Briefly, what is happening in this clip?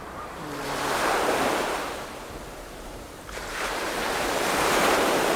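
Small surf breaking and washing up a sandy beach.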